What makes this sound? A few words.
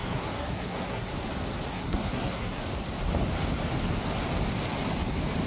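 water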